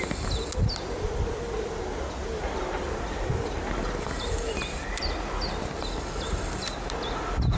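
Small birds chirping in short, repeated calls over a faint steady hum, with a low thump near the end.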